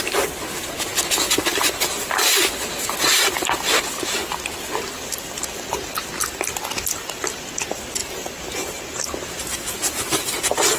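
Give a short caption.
A dog gnawing on a piece of pine wood: faint, irregular crunching and clicking, with a few louder sharp cracks spread through.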